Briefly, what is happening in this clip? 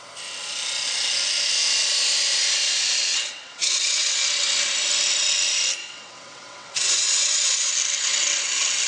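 A quarter-inch bowl gouge cutting a small piece of ash spinning on a wood lathe.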